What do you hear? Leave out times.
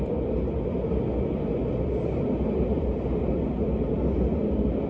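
Odakyu 60000-series MSE Romancecar running through a subway tunnel, heard from inside the passenger car: a steady low rumble of wheels and running gear.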